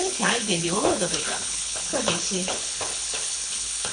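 Ground beef sizzling as it browns in a frying pan, stirred now and then, with a steady frying hiss and a few small scrapes or ticks.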